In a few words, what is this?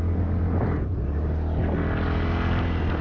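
scooter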